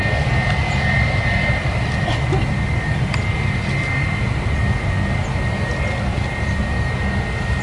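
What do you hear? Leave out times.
Jet engines of a twin-engine Airbus A320-family airliner as it rolls along the runway after landing: a steady low rumble under a steady high-pitched whine.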